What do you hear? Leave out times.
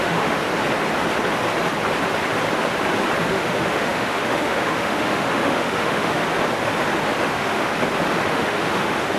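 Small waterfall pouring down rocks into a pool.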